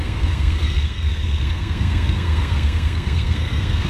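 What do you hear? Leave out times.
Ducati Multistrada motorcycle on the move, its engine running steadily.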